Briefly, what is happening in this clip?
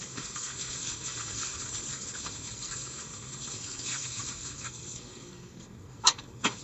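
Broom scrubbing a wet tiled floor, faint.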